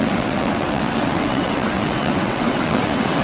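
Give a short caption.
Ocean surf breaking on sea stacks and a sandy beach, a steady, even wash of waves, with a few faint gull cries above it.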